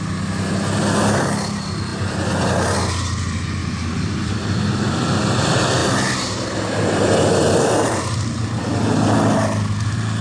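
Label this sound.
quad bike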